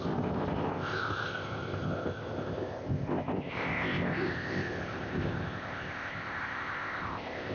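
Wind rushing over the microphone of a moving motorcycle, with its engine running underneath; the noise drops a step near the end.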